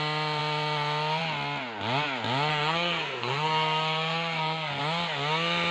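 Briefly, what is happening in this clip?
Stihl two-stroke chainsaw running at high revs under load, rip-cutting a log lengthwise into planks. Its pitch dips and recovers again and again as the chain bogs in the cut.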